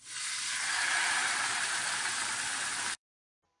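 A steady, high-pitched hiss that swells in just after the start, holds for about three seconds and cuts off suddenly.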